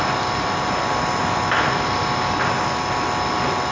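Steady background hiss with faint steady whining tones from an old archival recording, during a pause in speech; two faint short sounds, one at the start and one under two seconds in.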